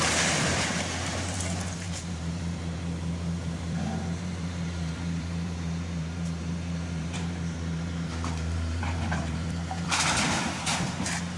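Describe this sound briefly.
Long-reach demolition excavator's diesel engine running steadily, with crashes of masonry and debris falling as the building wall is pulled down.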